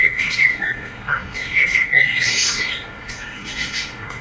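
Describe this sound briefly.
Cockatiel singing.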